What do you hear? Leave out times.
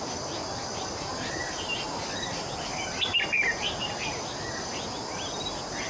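Short bursts of rapid bird call notes, about five of them spread through, over a steady high-pitched drone of insects.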